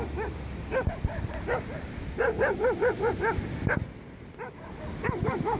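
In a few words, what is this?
dog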